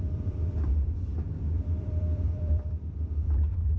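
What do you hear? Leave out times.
Komatsu PC200 excavator's diesel engine running steadily, heard from inside the cab as a loud low rumble.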